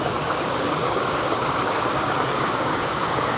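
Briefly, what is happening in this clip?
Shallow mountain creek running over bedrock and spilling down a small rock ledge: a steady rush of water.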